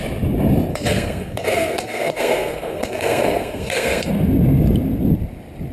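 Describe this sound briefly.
Shotguns firing at driven pheasants: a rapid scatter of about ten sharp reports of differing loudness, some close and some farther off, over wind rumbling on the microphone.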